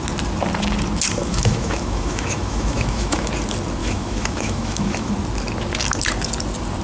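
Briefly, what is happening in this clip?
Close-up chewing and biting of sesame simit bread, with moist mouth sounds and many small clicks.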